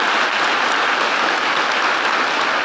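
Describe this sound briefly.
Large seated audience applauding.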